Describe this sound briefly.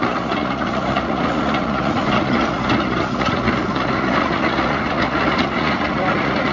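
Shay geared steam locomotive working up the track, its exhaust chuffing in a quick, even beat over the clatter of its running gear and steam hiss. It grows steadily louder as it approaches and draws alongside.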